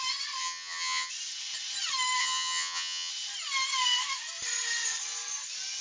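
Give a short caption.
Angle grinder cutting steel plate, its motor whine dipping in pitch each time the disc bites into the metal and rising again as it eases off, over and over.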